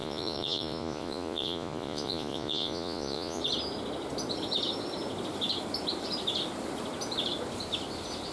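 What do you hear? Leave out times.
House sparrows chirping.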